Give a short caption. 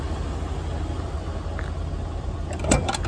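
1986 Ford F-150's 5.0-litre V8 idling steadily.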